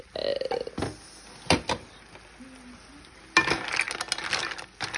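Mussel shells clattering and clinking in a metal pot as they are stirred with a wooden spoon. There are two sharp knocks about one and a half seconds in, then a steady run of rattling clatter through the second half.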